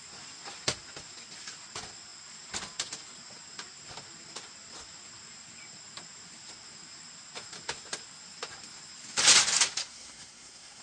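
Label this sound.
bamboo knocking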